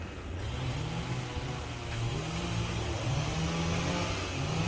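Two-stroke chainsaw engine running and being revved up and down repeatedly, its pitch rising and falling several times.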